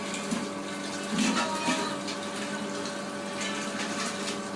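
A large pike conger thrashing in a steel bucket under a landing net: water splashing and sloshing, with a few knocks against the bucket, the loudest about one and a half seconds in. A steady hum runs underneath.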